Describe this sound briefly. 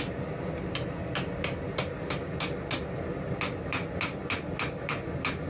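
Blacksmith's hand hammer striking steel on an anvil, forging a ladle and spatula: sharp metallic blows in several runs of quick strikes.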